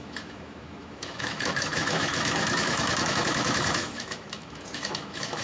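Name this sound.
sewing machine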